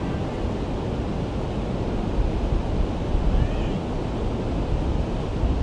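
Steady outdoor rushing noise with no rhythm or pitch, with a faint short high chirp about three and a half seconds in.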